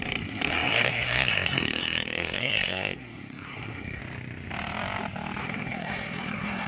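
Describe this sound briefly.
Motocross motorcycles running on a track, their engines revving up and easing off over and over as they accelerate through the course, several bikes overlapping.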